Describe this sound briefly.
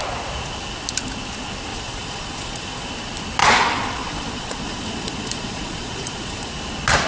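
Wood being chopped with an axe.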